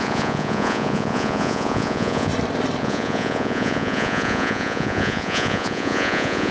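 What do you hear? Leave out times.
Aircraft engine drone, steady and loud.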